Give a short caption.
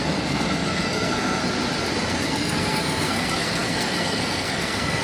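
Lionel O gauge model trains running on tubular three-rail track.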